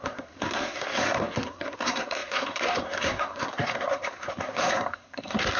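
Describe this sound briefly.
Cardboard toy box being torn open by hand: repeated ripping of paperboard and crinkling packaging, in irregular bursts.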